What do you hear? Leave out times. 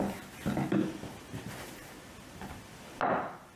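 Wooden rolling pin rolling and knocking on a wooden pastry board as dough is rolled out.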